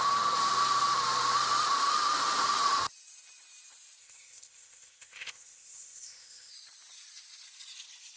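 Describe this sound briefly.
Battery-powered one-handed mini chainsaw cutting into a very dry cherry log wider than its bar, the electric motor and chain whining steadily under heavy load, the pitch sagging slightly as it is pushed.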